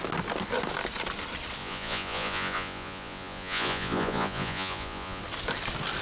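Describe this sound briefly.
Eggs and vegetables handled in a wicker basket: scattered light clicks, taps and rustles at irregular intervals.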